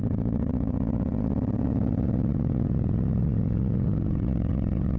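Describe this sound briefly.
Triumph Scrambler 1200 XC's 1200 cc parallel-twin engine running as the bike rides through traffic.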